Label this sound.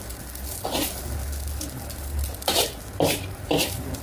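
wok spatula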